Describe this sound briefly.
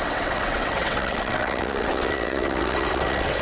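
Mil Mi-24 Hind attack helicopter in flight.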